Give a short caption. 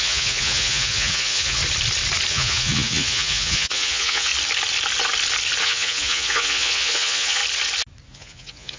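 Chicken drumsticks pressed and rubbed in a tray of flour, with soft thuds.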